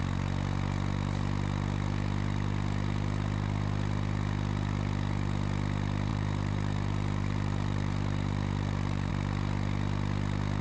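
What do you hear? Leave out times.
Ursus C-360 tractor's four-cylinder diesel engine running steadily and loud.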